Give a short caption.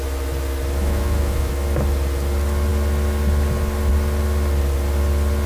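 Loud, steady electrical hum like mains hum in the recording.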